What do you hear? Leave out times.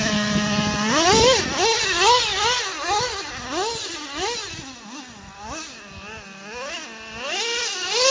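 Traxxas Slayer Pro's two-stroke nitro engine (TRX 3.3) running in repeated throttle bursts that rise and fall in pitch, dropping back to a steady idle between them.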